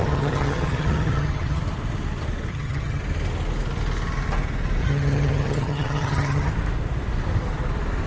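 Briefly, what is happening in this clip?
Roadside traffic ambience: motorbikes, auto-rickshaws and cars going by on the road, over a steady low rumble, swelling a little as vehicles pass.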